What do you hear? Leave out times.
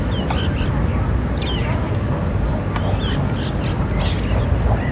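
Outdoor bird and insect ambience.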